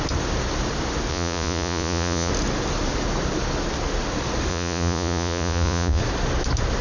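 Steady wind rushing over the microphone, with a few low knocks near the end.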